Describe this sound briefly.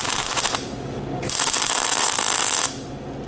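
A steady low hum.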